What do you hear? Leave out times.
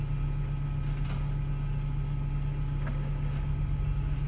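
Heavy truck's diesel engine running steadily, with backup alarms beeping in trains of short even beeps.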